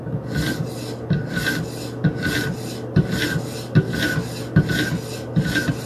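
Fine white Idahone ceramic hone stroked along the edge of a Henckels paring knife on a guided-rod sharpening system, in light, edge-trailing passes: a repeated rasping scrape, about two strokes a second.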